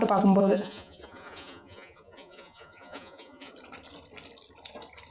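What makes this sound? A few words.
cooking pan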